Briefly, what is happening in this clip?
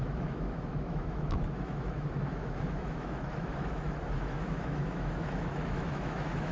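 Steady wind rush and road noise over an action camera's microphone on a moving bicycle.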